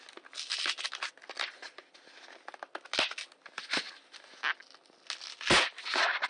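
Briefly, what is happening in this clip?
Brown cardboard mailer box being torn open by hand: irregular ripping and crackling of cardboard and paper tape, with a couple of sharp snaps as it gives way.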